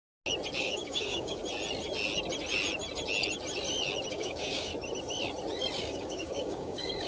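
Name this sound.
bird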